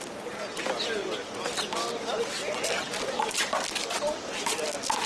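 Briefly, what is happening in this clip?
A handball rally: a run of sharp, irregular slaps as hands strike the small rubber ball and the ball hits the wall and court.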